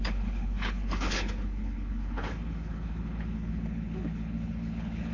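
Maserati GranTurismo MC's V8 idling steadily after a cold start; about two and a half seconds in the idle drops and settles lower. A few short knocks come in the first second and a half.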